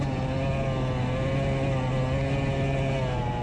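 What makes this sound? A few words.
dirt bike engine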